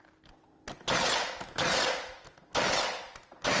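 Four slow, loud hand claps about a second apart, each trailing off with room echo.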